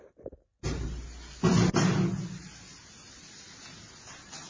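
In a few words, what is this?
watermelon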